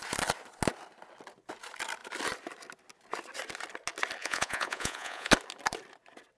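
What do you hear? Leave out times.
Clear plastic blister packaging being crinkled, torn and handled: irregular bursts of crackling and rustling.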